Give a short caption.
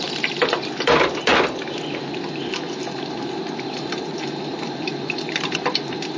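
Eggs frying in a nonstick pan on a camp stove, with a steady burner hiss and sizzle under everything.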